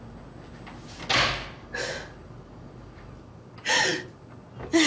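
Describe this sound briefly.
A few dull thuds at a wooden door.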